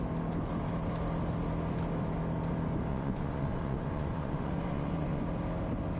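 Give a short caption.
Honda FourTrax Foreman ATV engine running at a steady cruising speed, a constant even drone with no revving.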